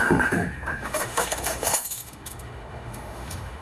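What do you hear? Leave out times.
Stainless steel skillet, its lid and metal cutlery clinking and knocking as they are handled and set down on a wooden table.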